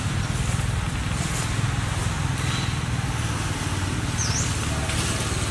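Steady outdoor ambience: a low, continuous rumble under a soft hiss, with a short, high, dipping chirp about four seconds in.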